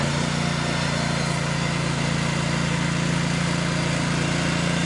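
Engine of a Toro ProCore 648 walk-behind aerator running steadily with a low hum; its note shifts slightly about half a second in.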